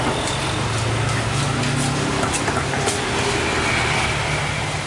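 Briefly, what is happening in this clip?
A fishmonger's knife working on a whole tuna on a wooden chopping block.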